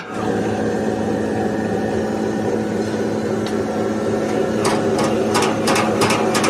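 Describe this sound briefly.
Sheet-metal press running with a steady motor hum.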